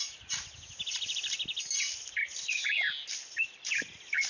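Hand hoe chopping and scraping weeds and dry grass out of the soil in short, repeated strokes, with small birds chirping and trilling.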